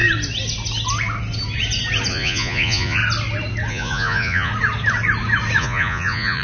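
Several caged white-rumped shamas singing at once in a songbird contest, their whistled phrases overlapping, with rapid runs of repeated notes.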